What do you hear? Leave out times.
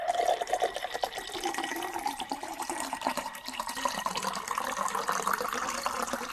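Thick smoothie poured in a steady stream into a tall glass, splashing as the glass fills.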